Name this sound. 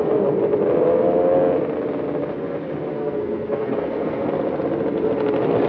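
motorcycle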